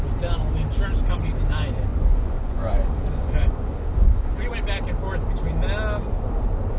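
Steady low rumble of a Jeep's engine and tyres heard inside the cabin while driving at road speed.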